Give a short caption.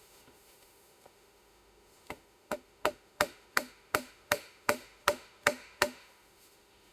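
Hatchet chopping wood.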